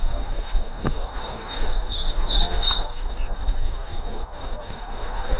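Steady high-pitched insect chorus, typical of late summer, over a low rumble, with a few sharp clicks.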